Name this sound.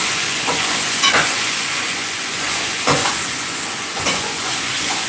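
frying food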